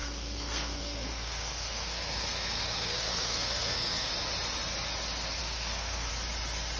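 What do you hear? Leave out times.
Steady hiss of air at a CNC plasma cutting table.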